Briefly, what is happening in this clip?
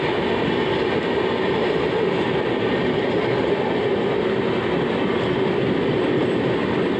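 LHB passenger coaches of an electric-hauled train rolling past at close range: a loud, steady noise of steel wheels running on the rails, with some clickety-clack over the rail joints.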